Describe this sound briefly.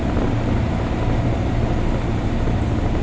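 Interior of a stopped ex-JR 203-series electric train car: the steady low hum of the car's onboard equipment.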